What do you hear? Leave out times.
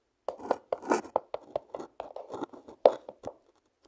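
Handling noise.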